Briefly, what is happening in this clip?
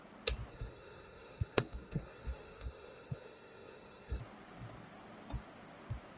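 Computer keyboard keys being typed slowly, irregular single clicks and short runs of clicks with pauses between them.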